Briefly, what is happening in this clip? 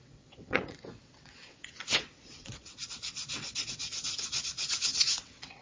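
Rubbing and scraping handling noise with scattered sharp clicks.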